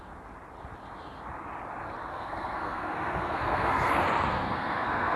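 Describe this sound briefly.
A road vehicle passing.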